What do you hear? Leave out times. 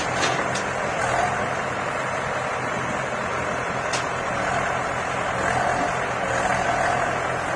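Diesel engines of a JCB 3DX backhoe loader and a Mahindra 575 DI tractor running steadily.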